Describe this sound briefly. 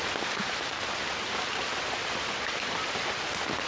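Steady rain on shallow water and wet mud, an even hiss with scattered sharp ticks.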